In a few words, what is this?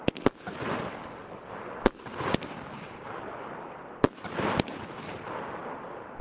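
fireworks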